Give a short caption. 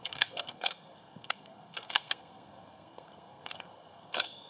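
A series of sharp mechanical clicks in irregular groups.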